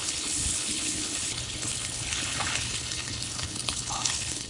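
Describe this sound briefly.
Bone-in ribeye steak sizzling on a very hot ridged griddle over a rocket stove.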